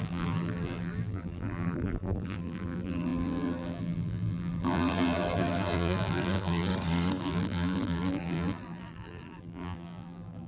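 Dirt bike engine revving on and off as it is ridden over jumps, its pitch rising and falling with the throttle. It is loudest as the bike passes close by, then drops to a fainter drone about three-quarters of the way through as it rides away.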